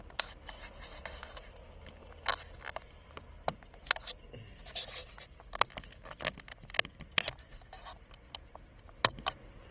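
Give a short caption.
Irregular sharp clicks, knocks and scrapes of a hand handling and adjusting a mounted camera, over a low steady rumble.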